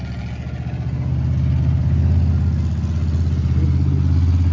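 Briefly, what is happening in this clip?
Monster truck engine idling with a few short throttle blips.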